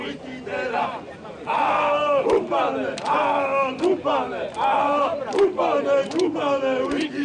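A group of men shouting a chant in unison for a cheering dance, in short loud repeated bursts, with a few sharp smacks among the shouts.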